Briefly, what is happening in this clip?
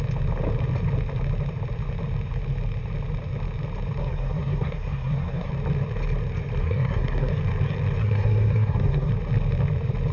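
Car's engine and tyres on a gravel track, heard from inside the cabin: a steady low rumble.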